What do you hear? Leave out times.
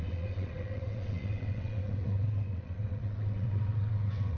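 Loaded double-stack intermodal freight cars rolling past on the rails.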